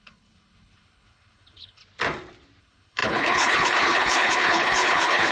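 A sharp clack about two seconds in, then a second later the electric starter begins cranking the Valmet 500 tractor's diesel engine, turning it over in an even beat without it catching, as it struggles to start after long storage.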